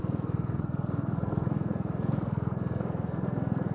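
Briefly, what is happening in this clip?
Royal Enfield single-cylinder motorcycle engine running steadily at low road speed.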